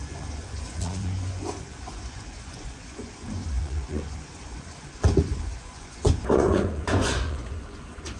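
Bricks being lifted off corrugated roofing sheets and handled, with two sharp knocks about five and a half and six and a half seconds in, then a short scrape.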